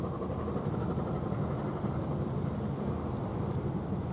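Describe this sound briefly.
Steady low rumbling rush of wind buffeting the microphone, mixed with the wash of the sea.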